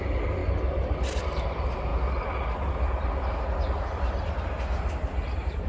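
Wind buffeting the microphone, making an uneven low rumble over a faint outdoor background, with a brief high click about a second in.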